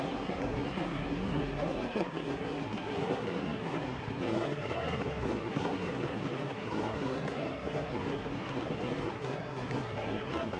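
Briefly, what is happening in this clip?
Harley-Davidson V-twin motorcycle engine running steadily while riding along the road, with heavy wind rush on the microphone.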